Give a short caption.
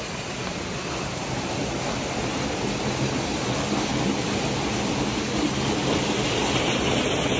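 Steady rushing roar of a high waterfall's falling water.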